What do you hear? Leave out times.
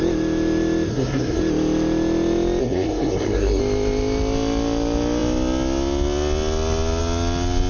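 Sport-touring motorcycle engine under way.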